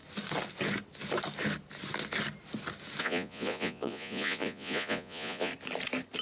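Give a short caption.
Hands pressing and squeezing slime, making a dense run of crackling pops and crinkles.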